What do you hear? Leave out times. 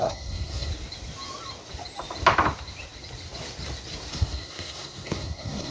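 Horses walking on grassy ground with scattered soft hoof thuds, under a steady, evenly repeating high chirping.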